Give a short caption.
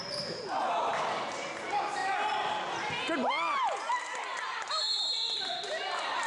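Basketball game sounds on a hardwood gym floor: a ball bouncing and players running, with many overlapping voices of players and spectators calling out.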